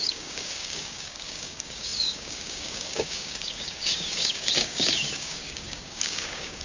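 Grass rustling and crackling as an elephant calf plucks tufts with its trunk, with several short high bird chirps.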